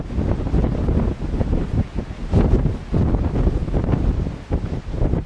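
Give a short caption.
Strong coastal wind buffeting the microphone.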